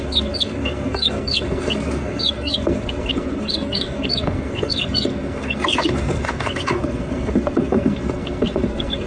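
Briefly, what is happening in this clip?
A group of one-week-old White Leghorn chicks peeping, short high chirps coming in quick clusters, with a few sharp clicks among them.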